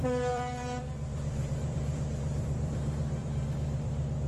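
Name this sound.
ship horn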